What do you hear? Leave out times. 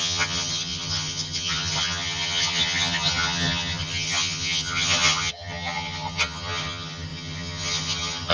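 Water poured and trickling into the priming port of a small petrol-engine water pump.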